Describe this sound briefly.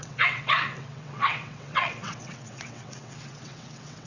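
Shetland sheepdog puppy barking in short, sharp yaps while chasing and nipping at a large ball: excited play barking.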